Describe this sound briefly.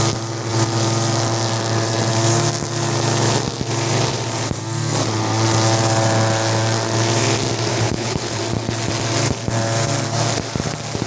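Backpack brush cutter's small petrol engine running at high speed, spinning a trimmer head with 2.4 mm nylon line that cuts through grass with many sharp ticks and crackles. The engine note holds steady, wavering slightly as the line meets the grass.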